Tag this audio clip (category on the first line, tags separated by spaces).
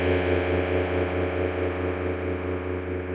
Sound effects > Objects / House appliances
banging impact violin